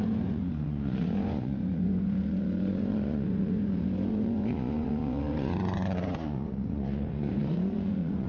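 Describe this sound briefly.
4x4 race ATV engine running hard, heard close up from onboard, its revs rising and falling over and over as the throttle is worked on and off.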